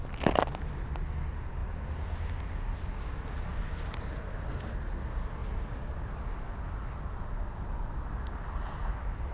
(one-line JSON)
{"title": "Kerpen-Buir, Deutschland - walk on A4 motorway", "date": "2013-08-27 20:20:00", "description": "short walk on the new A4 motorway, which will be shifted south soon because of the extension of the Hambach lignite opencast mine. a heavy duty train is passing nearby, behind an earth wall. the coal train line seems already functional.\n(Sony PCM D50, DPA4060)", "latitude": "50.87", "longitude": "6.59", "altitude": "98", "timezone": "Europe/Berlin"}